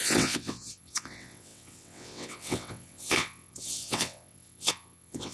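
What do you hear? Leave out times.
Plastic set squares being slid and shifted across drawing paper, giving a string of irregular scraping and rubbing sounds with a few sharp taps as the rulers knock together.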